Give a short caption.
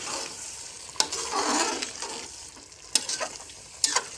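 Steel ladle stirring and scraping a thick mutton masala in a metal pot, knocking against the pot's sides and bottom a dozen or so times, over a steady sizzle of the masala frying in oil as it is browned (bhuna).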